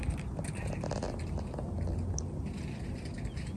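Wind rumbling on the microphone, with a few faint short sounds above it.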